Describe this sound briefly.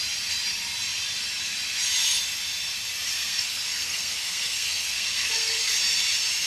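Freight train of tank cars and a covered hopper rolling past, steel wheels running on the rails. A high-pitched screech and hiss from the wheels swells and fades several times.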